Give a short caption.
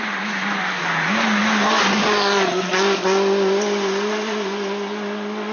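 Honda Civic Type R rally car's four-cylinder engine revving hard at high rpm as it accelerates over loose gravel, with brief dips in pitch at gear changes.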